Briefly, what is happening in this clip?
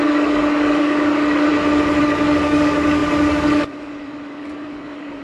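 Vertical milling machine running with a steady whine over machining noise as the cutter mills a steel workpiece.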